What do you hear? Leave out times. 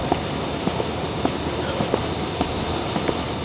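Crickets chirring steadily.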